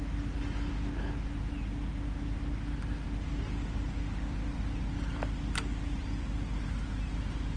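Steady low hum with a constant tone, and a sharp click about five and a half seconds in.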